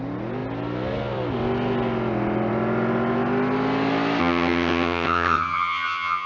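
Car engine accelerating, its note climbing slowly, then tyres screeching for about a second near the end.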